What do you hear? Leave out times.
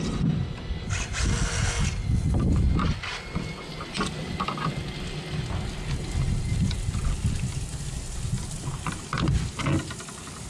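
Handling noise of electrical cable being worked by hand with wire strippers at a plastic exterior electrical box.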